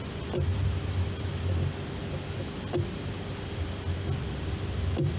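Three sharp clicks spaced about two and a half seconds apart over a faint steady hum: metal parts of an aluminium air-rifle regulator assembly being handled and fitted with circlip pliers.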